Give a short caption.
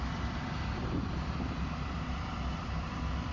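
Heavy construction-machinery engine running steadily at constant speed: a low, even engine hum with no revving or changes in pace.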